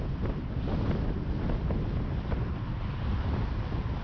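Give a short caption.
Heavy, steady wind buffeting on the microphone of a camera on a moving car, over low road rumble.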